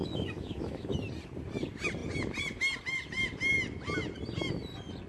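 Gulls calling. From about a second in, one gives a laughing series of short rise-and-fall cries, about three a second, that stops near the end.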